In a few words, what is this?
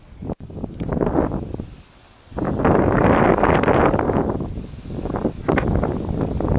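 wind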